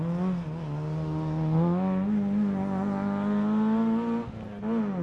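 Rally car engine at high revs under hard acceleration: the note climbs in pitch and holds high, with a short break and re-rise about four and a half seconds in.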